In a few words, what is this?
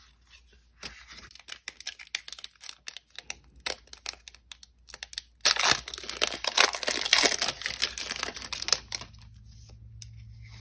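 booster pack wrapper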